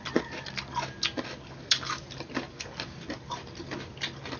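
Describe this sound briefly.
Close-miked eating: chewing and crunching of fried chicken wings, with many small crisp clicks and wet mouth smacks. A steady low hum sits underneath.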